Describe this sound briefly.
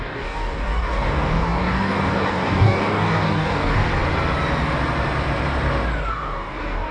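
A Northern Class 158 Express Sprinter diesel unit moving slowly towards and past.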